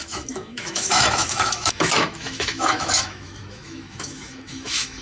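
Kitchen clatter: dishes and utensils knocking while food is prepared, in several short bursts, with one sharp click a little under two seconds in.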